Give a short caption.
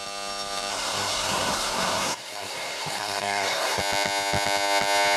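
Electric engraving pen buzzing as its tip scribes detail into the steel of an axe head.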